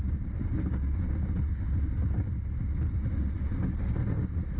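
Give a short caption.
Honda CB500X parallel-twin motorcycle engine running steadily at highway cruising speed, mixed with a constant low rumble of wind on the microphone.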